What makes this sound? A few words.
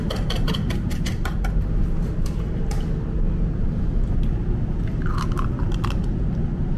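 mixing bowl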